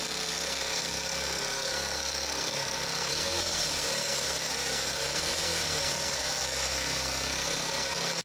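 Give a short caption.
Small 25cc four-stroke engine running, steady with a couple of brief rises in level.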